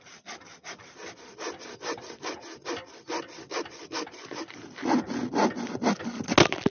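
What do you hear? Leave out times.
Bow saw cutting through a dry, weathered log with steady back-and-forth strokes.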